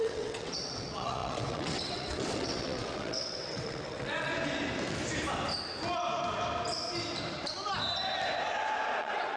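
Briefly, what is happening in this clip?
A futsal ball being kicked and bouncing on a wooden sports-hall floor, echoing in the large hall, with short high squeaks scattered through. Players call out throughout.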